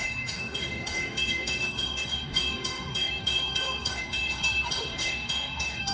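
Railroad grade-crossing warning bell ringing in rapid, evenly spaced strikes while the crossing gates come down, signalling an approaching train.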